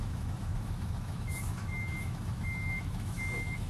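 Cargo truck's reversing alarm beeping as it backs up: one steady tone, about once every 0.7 seconds, starting about one and a half seconds in, over a low rumble.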